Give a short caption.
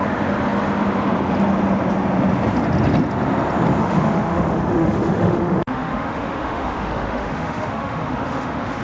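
Steady road traffic noise, an even rushing hum of passing vehicles.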